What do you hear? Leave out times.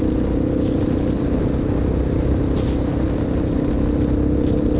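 Yamaha Raptor 700R ATV's single-cylinder four-stroke engine running while riding at a steady cruise, over a constant rush of road noise.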